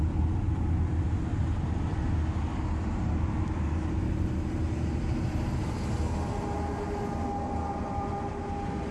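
Steady road and engine noise inside the cab of a Dodge Ram pickup on the move: a low hum under a hiss of tyres and wind. A faint whine comes in for a couple of seconds past the middle.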